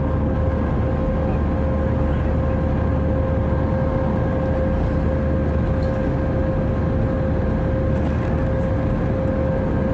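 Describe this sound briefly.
Jet airliner's turbofan engines running steadily at climb power after takeoff, heard inside the cabin over the wing: a deep rumble with a steady whine above it.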